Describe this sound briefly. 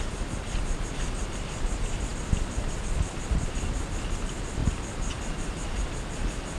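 A steady, high insect chorus with a fast pulsing trill, faint but continuous.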